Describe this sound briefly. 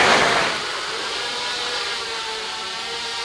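Small quadcopter drone's rotors whining under a dense burst of audience applause.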